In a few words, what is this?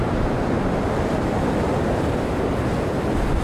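ocean surf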